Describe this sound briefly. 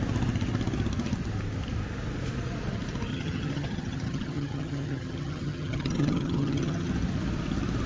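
Street traffic.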